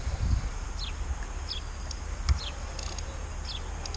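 Small birds calling in a series of short, high, falling chirps over a steady low rumble, with one sharp click about two and a half seconds in.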